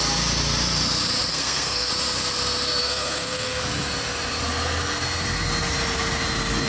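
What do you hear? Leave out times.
Electric angle grinder with a sanding disc running steadily while sanding wood: a constant motor whine over the hiss of the abrasive on the wood.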